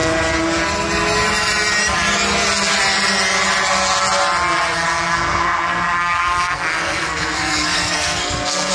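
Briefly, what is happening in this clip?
Several 250cc two-stroke racing motorcycles at speed on the circuit, their overlapping engine notes rising and falling in pitch as the bikes accelerate and pass.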